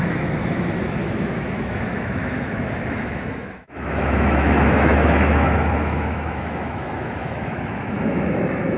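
Jet aircraft passing overhead, a steady rush of engine noise. After a sudden cut about three and a half seconds in, highway traffic takes over: a box truck and cars going by, the noise swelling as they pass.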